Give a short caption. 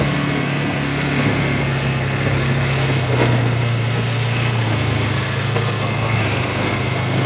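Quad bike engine running at a steady, even pitch, with the note swelling and easing slightly as the throttle changes.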